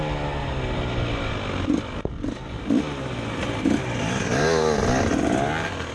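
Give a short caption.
Off-road dirt bike engine revving up and dropping back over and over as the rider works the throttle and gears along a rough trail, with rattles and knocks from the bike over the bumps.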